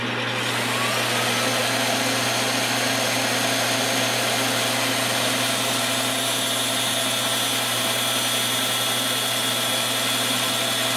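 Knockoff Moto-Tool-style rotary tool, used as a tool post grinder, cutting a hardened steel dowel pin with an abrasive cutoff disc as the pin spins in the lathe: a steady high whine with grinding hiss. The whine rises into pitch about a second in, over a steady low hum from the lathe.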